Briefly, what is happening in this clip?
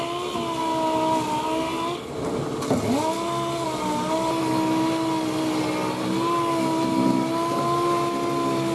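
Pneumatic sander whining steadily as it sands rusty engine-bay sheet metal.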